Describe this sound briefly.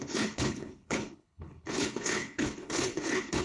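Toy saw chain of a Nerf Zombie Strike Brainsaw being worked by hand.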